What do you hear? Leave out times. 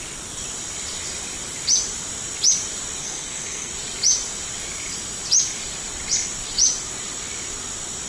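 Forest ambience.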